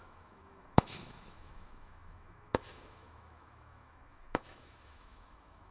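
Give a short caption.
Consumer firework barrage firing. Several whistling shots fall in pitch among sharp bangs.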